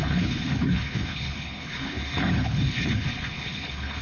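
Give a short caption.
Sailing yacht moving through the water.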